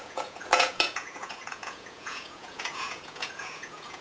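Wooden puzzle pieces clacking against each other as a toddler rummages through a pile of them. A few sharp clacks come in the first second, then softer, scattered knocks.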